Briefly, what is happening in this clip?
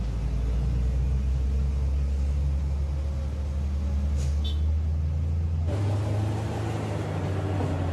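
Heavy diesel trucks running at low speed under load on a steep hairpin climb, with a low engine drone whose pitch wavers slowly.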